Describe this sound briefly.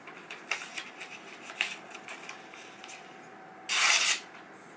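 Freshly sharpened knife blades, a cleaver and a smaller knife, slicing through a glossy magazine page in a paper-cutting sharpness test.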